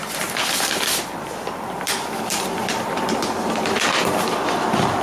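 A plastic zip-lock bag crinkling and rustling as modeling-mask powder is scooped out with a plastic measuring scoop and tipped into a rubber mixing bowl, with a few light clicks and taps; the sharpest comes about four seconds in.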